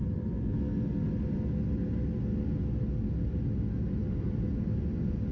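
Cabin noise of a Boeing 737-700 in its climb after takeoff, heard from a window seat beside the wing: its CFM56-7B turbofan engines running under power, a loud steady rumble with a steady hum above it.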